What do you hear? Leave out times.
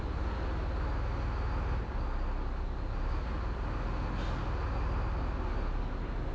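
Chenglong 375 truck's diesel engine running steadily at low revs, heard from inside the cab as the truck is slowly reversed and manoeuvred.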